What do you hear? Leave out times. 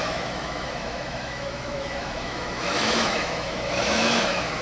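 Revlon hair dryer with a small nozzle blowing in a series of bursts, a steady rush of air with a motor whine that rises as each burst starts and falls away as it ends.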